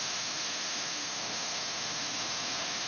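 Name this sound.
sizzling pan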